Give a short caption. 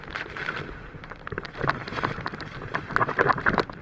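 Water spray and churned wake rushing and splashing over an inflatable towable tube pulled fast behind a jet ski, with wind buffeting the microphone. It starts fairly quiet over a faint engine hum that rises a little.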